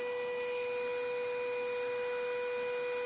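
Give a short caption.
A high-voltage Tesla-coil hairpin rig driving a microwave oven's AC fan motor gives off a steady, high-pitched hum with several overtones over a hiss. The pitch holds level throughout, and the fan is spinning.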